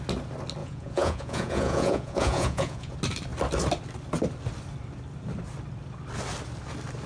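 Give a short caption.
Bubble wrap crinkling and cardboard rustling as a bubble-wrapped figure is handled and folded into a cardboard box.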